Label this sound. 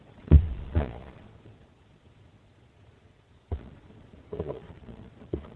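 fruit bunch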